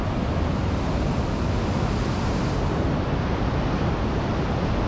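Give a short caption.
Mountain river rushing.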